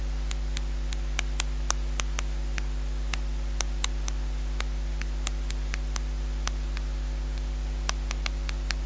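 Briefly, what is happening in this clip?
Fingernails tapping on the touch screen of an LG phone while texting.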